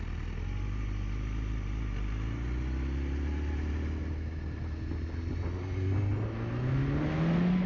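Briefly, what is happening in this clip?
BMW HP4's inline-four engine under way, its pitch climbing and falling as the bike speeds up and slows.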